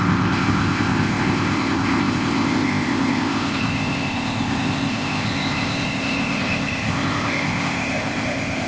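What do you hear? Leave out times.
SANY motor grader's diesel engine running steadily as the machine pushes and spreads gravel, with small motorbikes passing. The engine's pitch shifts a few times.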